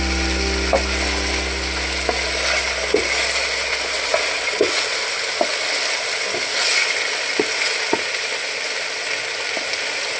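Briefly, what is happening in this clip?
Whole snakehead fish frying in a pot of hot oil.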